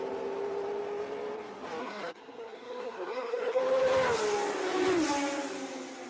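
Historic Formula One racing car engines running at high revs, with a sudden break about 2.1 seconds in. After it, an engine grows louder, its pitch falls around four and a half seconds in, and then it fades away.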